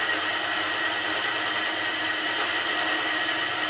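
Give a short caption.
Wire brush wheel spinning on an electric motor's shaft, cleaning small rusty metal parts held against it: a steady scratchy hiss with a steady high whine.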